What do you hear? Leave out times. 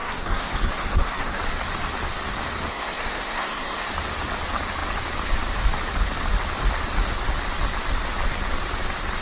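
Flour-dredged crab pieces deep-frying in oil at medium heat.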